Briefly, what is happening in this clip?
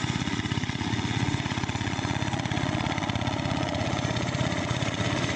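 Engine of a walk-behind two-wheel hand tractor running steadily under load as it drags a levelling board through flooded rice paddy mud.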